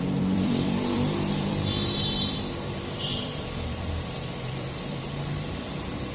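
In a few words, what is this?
vehicle engine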